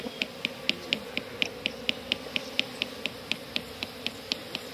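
Honey bees humming around an open hive, with an even, high ticking repeating about four times a second.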